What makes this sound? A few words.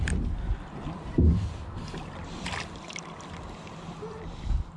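boat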